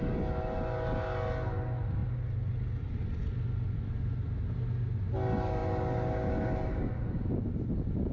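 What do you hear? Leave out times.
Nathan K5HL five-chime air horn on a BNSF ES44C4 diesel locomotive sounding four blasts, long, long, short, long: the standard grade-crossing signal.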